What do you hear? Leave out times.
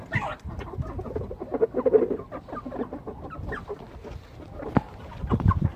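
Flock of chickens clucking and calling while they feed, many short calls scattered throughout.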